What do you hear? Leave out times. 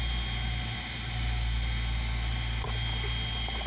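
Four Wright R-3350 radial engines of a B-29 Superfortress droning steadily in flight, heard from inside the nose cockpit as a low rumble that swells and fades.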